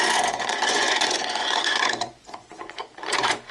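Steel saw-blade magnet plate sliding down a threaded steel rod, its centre hole rattling and scraping over the threads in a fast ratchet-like clatter for about two seconds. A shorter rattle follows near the end as the plate settles.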